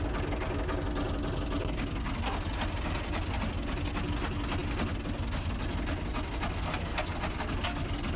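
Universal U445 tractor's diesel engine running steadily under load, heard from inside the cab, as the rear rotary tiller works the soil. Scattered light clicks and rattles sound over the engine.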